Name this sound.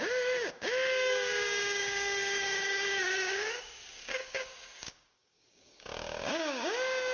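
drill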